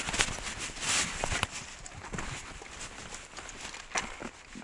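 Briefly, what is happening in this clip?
ICE Adventure recumbent trike riding over a rough dirt and leaf-litter trail: tyre rolling noise with frequent irregular rattles and knocks from the frame and chain as it jolts over bumps.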